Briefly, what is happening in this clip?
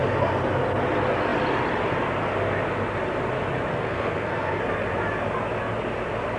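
A vehicle's engine running steadily, with indistinct voices over it.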